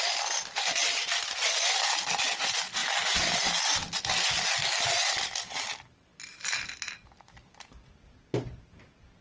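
A hand rummaging through a container of small metal charms, chains and trinkets: a dense, continuous jingling rattle of many little clicks for about six seconds. Then a few scattered clinks and a single knock near the end as a handful of charms is set down in a wooden bowl.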